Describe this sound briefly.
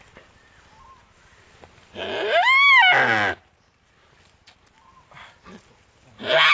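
A Timor (rusa) deer bleating in distress while a Komodo dragon is biting her.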